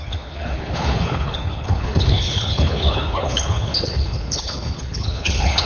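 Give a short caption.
Basketball game play in a large, echoing sports hall: the ball bouncing on the wooden court with sharp knocks here and there, short high squeaks of sneakers, and players' voices calling out.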